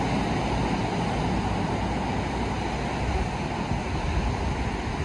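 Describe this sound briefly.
Ocean surf breaking and washing up the beach in a steady rush, with wind buffeting the microphone.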